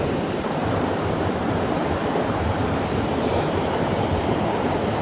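Creek water rushing steadily through a current.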